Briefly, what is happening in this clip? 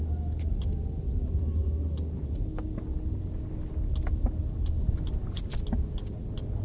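Steady low rumble with scattered faint clicks and knocks.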